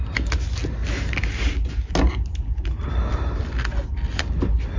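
Washi tape being handled and laid on a diamond painting canvas: faint, irregular small clicks, rustles and scrapes.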